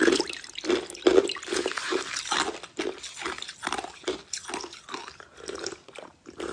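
Ball of ice being broken apart by hand, with dense irregular crackling and crunching and repeated short wet crunches about every half second.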